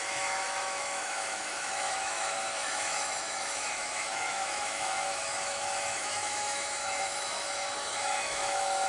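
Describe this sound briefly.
Flex FX2141R 24-volt brushless rear-handle circular saw with a 7-1/4-inch blade, running under load through a long rip cut in pressure-treated lumber.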